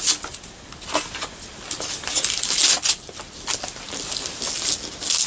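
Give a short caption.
Christmas wrapping paper being torn off a gift box by hand, in many irregular rips and crinkles.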